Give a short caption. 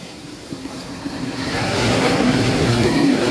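Small waves breaking and washing up a sandy beach around rocks.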